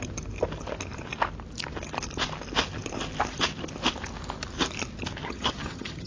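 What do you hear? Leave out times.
Close-miked chewing of a mouthful of gyudon, beef and rice: many small irregular mouth clicks and crunchy bites, with brief lulls between mouthfuls.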